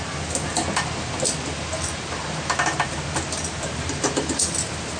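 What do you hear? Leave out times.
Irregular light clicks and taps with a few short scraping strokes from hand work with a small knife, trimming leather on a wooden piece held in a metal lathe chuck.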